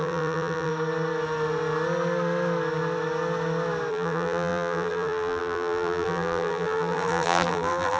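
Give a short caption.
Brushless motors and propellers of a 250-size FPV racing quadcopter whining steadily in flight, close to the onboard camera's microphone, the pitch wavering a little with throttle.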